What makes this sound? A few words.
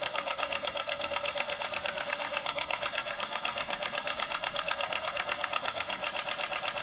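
model steam engine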